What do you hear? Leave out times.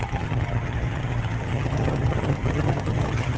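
Steady rain noise outdoors: an even hiss of falling rain over a constant deep rumble, as of wind on the microphone or distant traffic.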